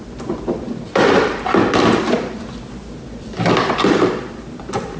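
Mini fridge door opened by hand, with a sharp knock about a second in, then rattling. More knocks and rattles come around three and a half seconds in as products inside are moved about.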